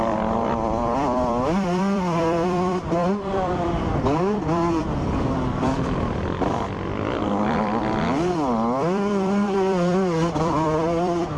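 Motocross dirt bike engine heard close up from the bike itself, revving hard and steadily under throttle. Its pitch dips sharply and climbs back several times as the rider shuts off and gets back on the gas.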